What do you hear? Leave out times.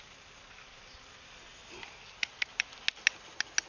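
Honeybees buzzing faintly around a small wild honeycomb.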